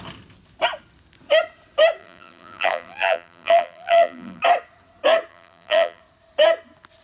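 Beagle puppy barking in short, high-pitched yips, about two a second, starting about half a second in and keeping up a steady rhythm.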